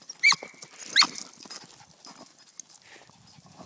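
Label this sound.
dog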